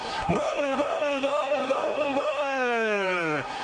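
Spanish football commentator's drawn-out goal call, chanting "gol" over and over about twice a second and ending in one long falling note near the end.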